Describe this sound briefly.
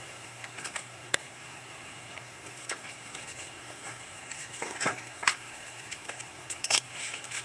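Irregular metallic clicks, clinks and knocks from handling the sheet-metal panels and parts of an old Winia air-conditioner condenser being taken apart, over a steady low hum.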